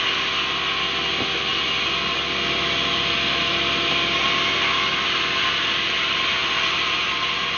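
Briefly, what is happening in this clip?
Sawmill band saw running steadily and sawing through rubberwood, a continuous loud, high-pitched sawing noise.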